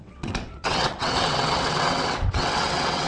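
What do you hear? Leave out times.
Hand blender's motor running on its chopper attachment, chopping cooked ripe plantain in several bursts with brief stops between them. Two clicks come just before it starts.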